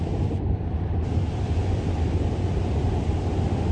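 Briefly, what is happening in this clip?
Small sea waves breaking at the shoreline and washing up the sand.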